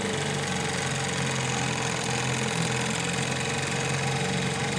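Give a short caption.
Small Fisherman outboard motor running steadily at low speed.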